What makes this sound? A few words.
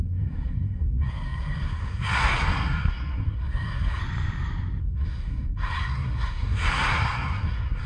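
breathing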